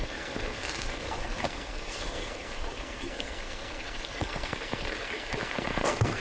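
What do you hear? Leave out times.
Small forest brook running steadily, with a few footsteps.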